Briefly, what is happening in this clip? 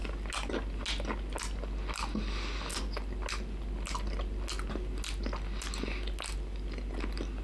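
A toothless mouth chewing a soft microwaved minced-meat and barley snack pocket.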